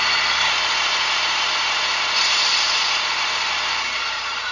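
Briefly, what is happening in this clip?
Tamiya MFC-01 light and sound unit powering up for the first time: four short beeps.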